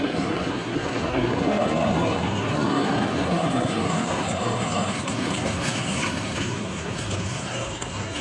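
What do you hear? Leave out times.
John Deere 6630 tractor's six-cylinder diesel running steadily under load as it pulls a tine harrow, its engine note shifting up and down as it passes. A few light clinks are heard over it.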